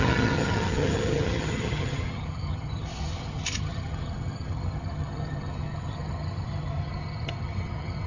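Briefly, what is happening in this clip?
EMD SD70MAC diesel locomotives passing close by at speed with engines running.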